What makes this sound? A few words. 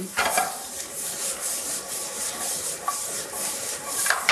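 frying pan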